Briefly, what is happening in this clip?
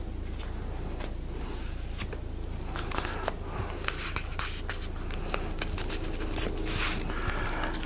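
Hands handling and positioning glued foam road pieces on a newspaper-covered bench: scattered light clicks, taps and short scrapes, over a steady low hum.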